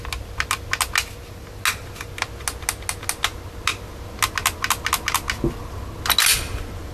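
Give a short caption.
Tan SIG Sauer P320 M17 gas blowback airsoft pistol being worked by hand.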